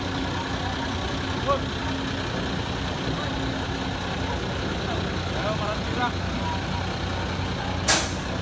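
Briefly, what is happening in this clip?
Heavy engines idling aboard a roll-on/roll-off ferry.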